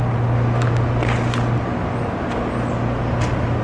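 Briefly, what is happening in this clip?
A steady low engine-like hum, with scattered light clicks and crackles over it.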